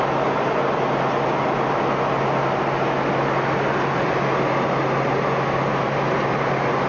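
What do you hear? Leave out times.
Steady cabin noise of a Tupolev Tu-134B-3 airliner in flight: the rushing sound of its rear-mounted Soloviev D-30 turbofans and the airflow, over a constant low hum, unchanging throughout.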